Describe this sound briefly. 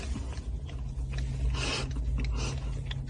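Puppy licking and lapping inside a paper cup of whipped cream, many short clicks and smacks with the paper cup rustling and scraping against its face, over a low steady rumble of the car cabin.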